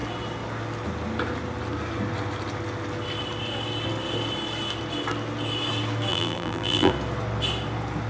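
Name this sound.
cooking pot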